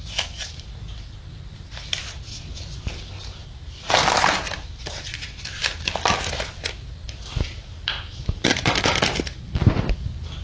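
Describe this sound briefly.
Plastic-foil wrappers of packaged ice cream cones crinkling as they are handled, in short scattered bursts.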